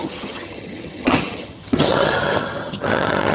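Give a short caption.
A man breathing in and out through his nose in slow, audible breaths.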